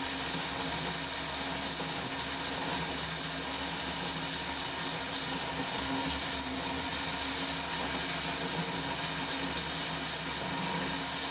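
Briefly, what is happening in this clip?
Chinese mini lathe driven by a three-phase motor on a VFD, running steadily while a 41/64-inch twist drill bores straight into hard steel with no pilot hole, with a steady high-pitched whine over the running noise. The pitch and level hold even throughout: the spindle keeps its speed under the drilling load.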